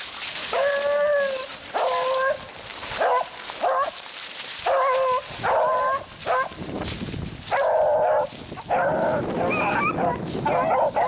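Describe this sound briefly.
A pack of beagles baying while running a rabbit's scent.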